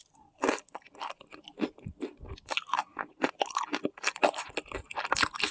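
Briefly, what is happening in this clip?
Biting and chewing a flaky pastry egg tart: an irregular run of small crisp crunches.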